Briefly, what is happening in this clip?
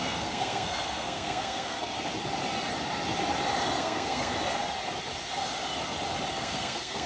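JR Freight container train going past close by, hauled by an ED76 electric locomotive.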